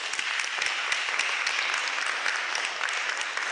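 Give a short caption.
Audience applause welcoming the performers onto the stage.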